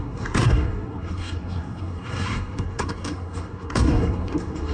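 A 1968 Ford Mustang convertible's door: two sudden clunks, one about half a second in and one near four seconds, the second as the outside door handle is worked.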